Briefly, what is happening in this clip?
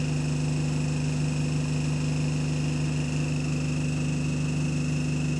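A bus's engine cooling fan running loud and steady, a constant low drone with a thin high whine over it, on a bus in limp mode.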